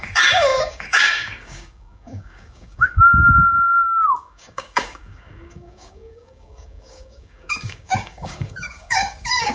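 French bulldog puppies whimpering and giving short, high yaps, in a cluster at the start and another near the end. About three and a half seconds in there is one steady high whistle lasting about a second.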